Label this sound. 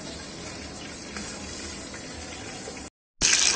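running water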